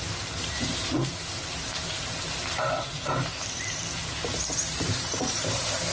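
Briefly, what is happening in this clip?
Chopped onions sizzling in hot oil in a nonstick pan, with a wooden spatula scraping and knocking against the pan as they are stirred.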